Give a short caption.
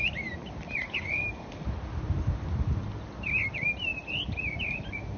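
A songbird singing from the top of a tree.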